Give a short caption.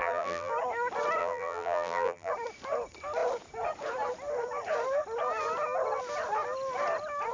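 A pack of beagles baying together, many overlapping, wavering howls without let-up, as the hounds run a rabbit's scent trail.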